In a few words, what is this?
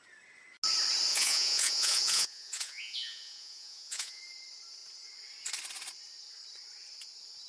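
insects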